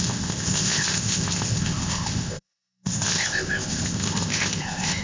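Short, high warbling calls, each wavering up and down in pitch, over the crackle of dry leaves and a steady low hum. The sound drops out for about half a second a little after halfway.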